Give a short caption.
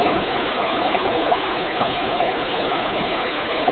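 Muffled underwater sea noise picked up by a submerged camera: a steady wash and hiss of water with a few faint ticks.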